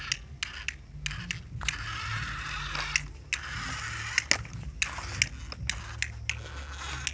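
Small DC motors of a homemade model tractor running under load as it pulls a mud-loaded trolley, a steady low hum, while its wheels crunch and scrape over loose dirt with many sharp clicks.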